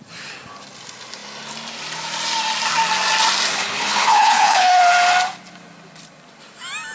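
VW Golf sliding sideways on plastic lunch trays, the trays scraping and squealing on the asphalt over its running engine. The sound grows louder as the car approaches, squeals with a falling pitch near the end, and cuts off suddenly about five seconds in.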